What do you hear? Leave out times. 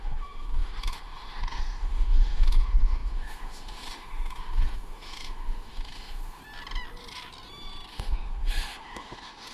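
A flock of birds calling, many short calls overlapping one another, over a low rumble.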